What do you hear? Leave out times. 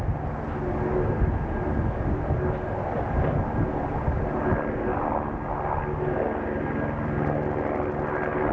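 Steady drone of an aircraft engine, with a few held tones, over a low rumbling roar from an erupting lava vent.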